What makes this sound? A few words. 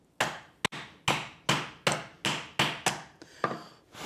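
hammer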